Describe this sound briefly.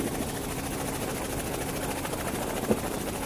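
Helicopter running steadily in flight, heard from on board as a constant rotor and engine drone.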